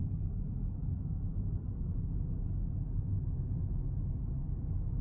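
Car interior noise while driving on the road: a steady low rumble of engine and tyres heard from inside the cabin.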